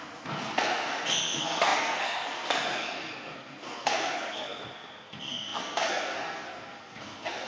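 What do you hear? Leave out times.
Squash rally.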